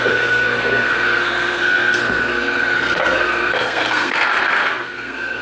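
Vertical masticating slow juicer running with a steady motor whine as its auger turns and crushes celery. A few knocks and crunches come between about three and four and a half seconds in, as celery pieces are dropped into the chute.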